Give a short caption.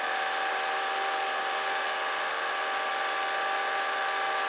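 Vintage film projector running: a steady motor whir with several constant whining tones over a hiss, even throughout.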